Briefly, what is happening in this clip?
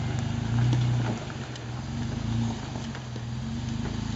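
Jeep Wrangler's engine running low and slow as it crawls over boulders.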